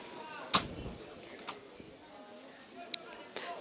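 A single sharp thud of a football being kicked, under a second in, over faint distant shouts from players on the pitch.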